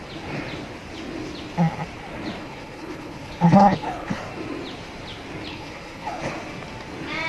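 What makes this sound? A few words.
sheep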